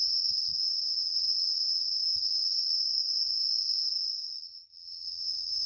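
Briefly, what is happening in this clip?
Steady night chorus of crickets and other insects, a continuous high trill that drops out briefly a few times.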